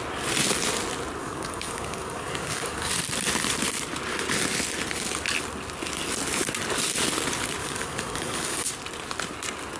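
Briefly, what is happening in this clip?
Footsteps through dry leaf litter and fallen twigs on a forest floor.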